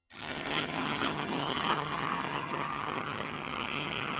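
Loud, steady jet noise from a formation of four L-39 Albatros jet trainers passing low overhead. It cuts in suddenly and eases a little after about three seconds.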